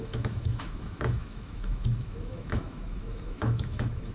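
Irregular faint clicks and light taps of a small screwdriver and small parts being handled while screws are fitted into a model car's seat.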